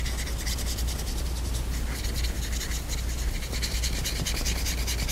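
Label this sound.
paintbrush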